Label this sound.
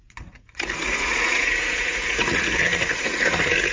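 hand mixer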